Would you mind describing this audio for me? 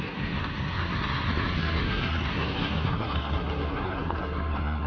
Sound effects > Vehicles
ford fiesta
Car, field-recording, Tampere